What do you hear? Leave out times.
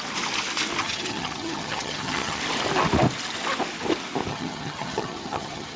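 Water splashing in the shallow splash pool of an inflatable water slide as children land and move about in it.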